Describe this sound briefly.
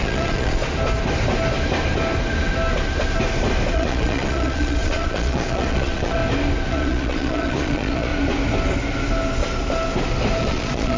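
Seibu 2000 series electric train pulling into the station and slowing as it passes close by, its wheels clicking steadily over rail joints and points, with a steady tone and a faint whine that falls slowly in pitch.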